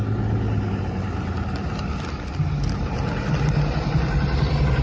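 Heavy-duty Ram dually pickup's engine running at low revs, a steady low hum whose pitch steps up about halfway through.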